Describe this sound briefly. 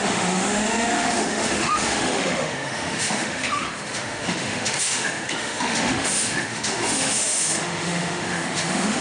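Peterbilt 320 automated side-loader garbage truck working its hydraulic arm: the engine and hydraulics run with a whine that wavers up and down in pitch as the arm moves a trash cart.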